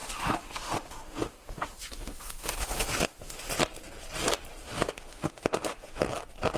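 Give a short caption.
Purple block ice coated in matcha milk powder crunching as it is bitten and chewed: a dense, continuous run of crisp cracks.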